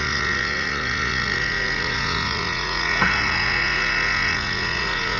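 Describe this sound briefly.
Vintage Unidad Hermetica L65AS hermetic refrigeration compressor starting with a click and running with a steady hum under vacuum.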